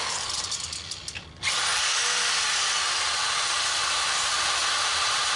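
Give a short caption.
Corded electric drill with a 3/16 inch bit boring through a metal TV-antenna boom clamped in a vise.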